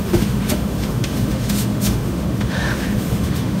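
Soft footsteps on carpet and clothing rustle, with a few faint ticks, over a low steady background hum.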